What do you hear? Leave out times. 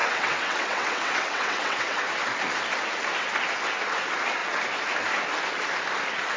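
Audience applauding: a dense wash of clapping from many hands that slowly eases off.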